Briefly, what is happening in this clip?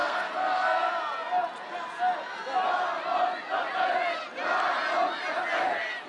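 A large crowd of protesters shouting, many voices overlapping without a break.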